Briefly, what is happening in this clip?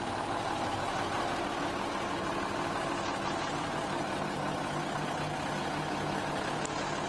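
Gulflander diesel rail motor under way: a steady engine drone mixed with wheel and track noise, heard from inside the passenger car.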